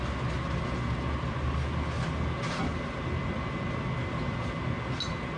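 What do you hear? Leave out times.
Steady mechanical hum of a kitchen fan with a faint whine.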